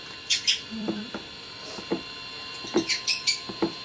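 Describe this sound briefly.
Spoon stirring and scraping thick pasteles masa in a large bowl.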